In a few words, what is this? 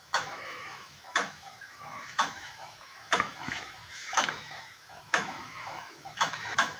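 grandfather clock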